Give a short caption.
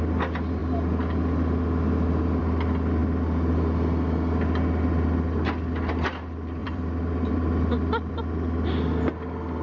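Mini excavator's diesel engine running steadily.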